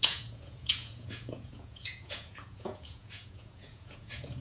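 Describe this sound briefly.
Close-up mouth sounds of eating by hand: soft chewing of rice and fish curry, with irregular wet smacks and clicks of the lips and fingers.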